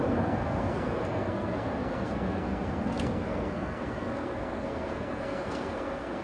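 Airbus A330neo's two Rolls-Royce Trent 7000 turbofan engines as the airliner climbs steeply away: a steady deep rumble with a mid-pitched hum running through it, slowly fading.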